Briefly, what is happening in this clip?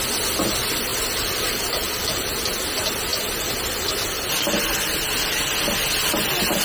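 Steady hiss of water.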